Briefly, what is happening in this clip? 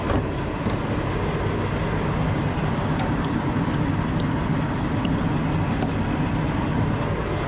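Freightliner FLD semi truck's diesel engine running steadily.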